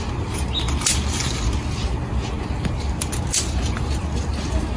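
Scissors snipping through jute plant stems: two sharp snips, about a second in and again about three and a half seconds in, with a few fainter clicks between them.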